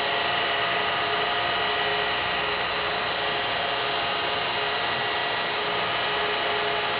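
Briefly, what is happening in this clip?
Edwards E2M80 two-stage rotary vane vacuum pump running.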